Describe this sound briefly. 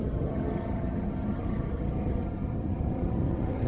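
A 2015 Mustang GT's 5.0 V8, breathing through long-tube headers, an X-pipe and Borla ATAK mufflers, heard from inside the cabin under hard acceleration on track.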